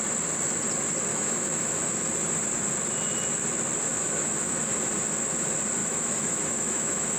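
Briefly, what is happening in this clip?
Singing insects making a steady, unbroken high-pitched drone, over a low, even background hum.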